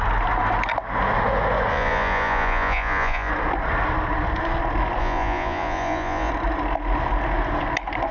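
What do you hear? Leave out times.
Ride noise from a moving bicycle: steady wind rumble on the microphone with tyres rolling over the path and a few sharp knocks from bumps. Rushing river water alongside blends in.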